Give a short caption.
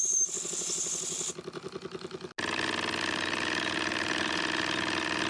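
Mamod toy steam engines in steam. First comes a high steam hiss over a fast rhythmic beat from a Mamod TE1A traction engine.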